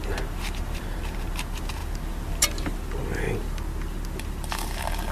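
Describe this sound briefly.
Handling clinks and knocks from a plastic spoon in a metal coffee can and a steel saucepan.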